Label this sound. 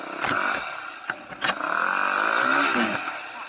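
motorcycle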